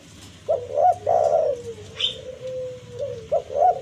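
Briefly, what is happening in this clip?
Spotted dove (tekukur) cooing over and over, its call used to challenge and draw rival doves.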